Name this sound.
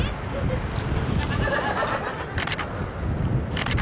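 camera shutter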